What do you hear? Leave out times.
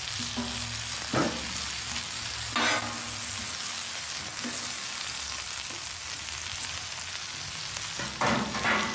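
Butter sizzling steadily as it melts on a flat-top griddle heated to about 450 °F, with a few short scrapes of a metal spatula on the steel.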